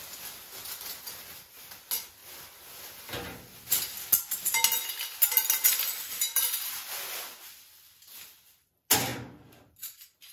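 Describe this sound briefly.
A Hungry Man TV-dinner box and its plastic bag being handled and torn open.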